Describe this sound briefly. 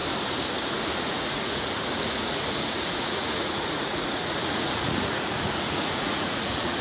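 Floodwater rushing in a steady, loud torrent down a street and over a small spillway.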